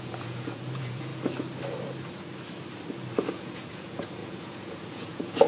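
Cardboard phone box and its lid being handled: scattered light taps and scuffs, with one sharper knock near the end.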